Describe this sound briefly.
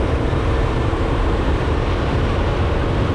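Yamaha MT-07's parallel-twin engine pulling steadily in sixth gear as the bike gains speed from about 70 to 80 mph, under a heavy rush of wind noise.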